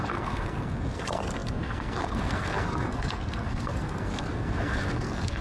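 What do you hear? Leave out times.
Wind buffeting the microphone over water, with small splashes and drips from the water around a kayak.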